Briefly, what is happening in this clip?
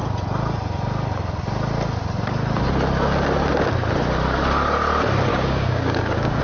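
TVS Ntorq 125 scooter's single-cylinder engine running under throttle while riding over a gravel track, getting gradually louder as it picks up speed.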